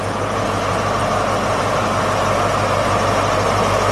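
Diesel engine of an East Midlands Railway Class 43 HST power car running at low power as the train comes slowly into the platform, with a steady hum that grows gradually louder as it approaches.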